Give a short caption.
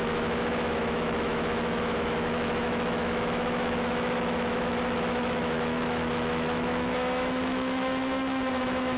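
An engine running at a steady high speed, very loud and distorted.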